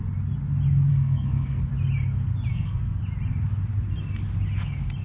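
Outdoor ambience of a steady low hum with scattered faint bird chirps. Near the end comes a single light click as a putter strikes a golf ball.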